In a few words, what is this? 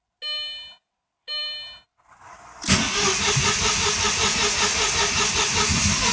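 car engine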